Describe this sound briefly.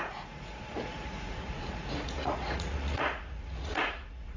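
A large kitchen knife slicing fresh ginger on a bamboo cutting board. The blade knocks sharply on the board at an irregular pace, with short pauses between slices.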